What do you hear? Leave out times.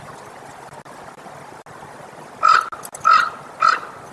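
Common ravens calling.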